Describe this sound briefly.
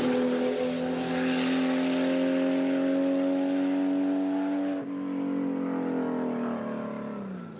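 Porsche 935 K3 race car's 3.2-litre twin-turbo flat-six at full throttle, its engine note climbing and dropping back at each upshift.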